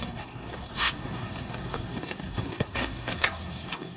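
A few short rasps and clicks from small hardware and tools being handled during assembly. The loudest are at the start and about a second in, with weaker ones around three seconds.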